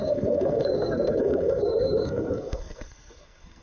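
Scuba exhaust bubbles rushing and gurgling past the camera underwater, dropping away about three quarters of the way through. A faint high beep repeats about once a second.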